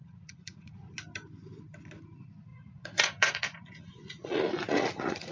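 Light clicks and taps of hands handling an opened inverter welding machine and its circuit board, with two sharper clicks about two and a half seconds in. About a second of louder scraping and rustling follows near the end, all over a steady low hum.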